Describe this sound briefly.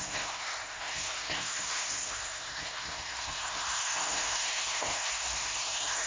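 Grasshoppers deep-frying in hot oil in a wok: a steady sizzle that swells and fades, as they are left to fry until they colour.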